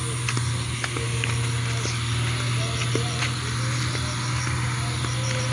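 Outdoor rural ambience: insects chirping over a steady low hum, with scattered light clicks.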